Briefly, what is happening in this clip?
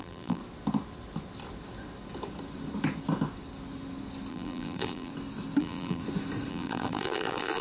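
Paintball markers firing: scattered sharp single pops.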